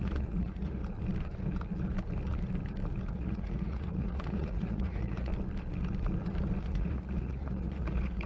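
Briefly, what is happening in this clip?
Steady low rumble of wind and road noise on a bicycle-mounted camera's microphone as a bicycle climbs slowly.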